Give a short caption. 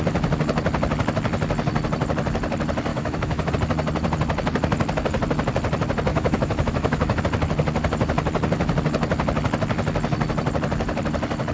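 Helicopter in flight: rotor blades chopping in a rapid, steady beat over the engine's drone.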